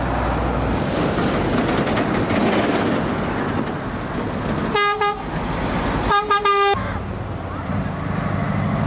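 Heavy truck engine running as a truck drives by, with two short blasts of a truck horn about four and a half and six seconds in.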